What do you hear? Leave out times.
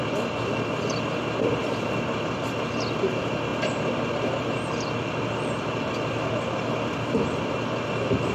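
International garbage truck with a Heil body running steadily at a standstill, a faint steady high whine under the engine, with a few short knocks and bangs now and then.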